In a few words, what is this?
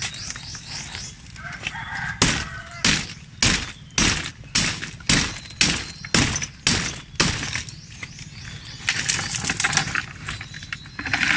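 oyster chipping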